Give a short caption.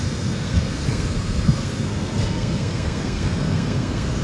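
Wind rumbling on the microphone over the wash of surf on the beach.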